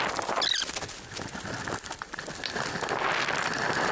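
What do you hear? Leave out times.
Bicycle riding over a rough dirt path: tyre crunch and crackling with sharp rattling clicks.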